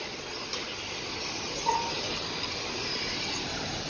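Several radio-controlled touring cars racing on an asphalt track, their motors giving faint high-pitched whines that rise and fall as the cars accelerate and brake.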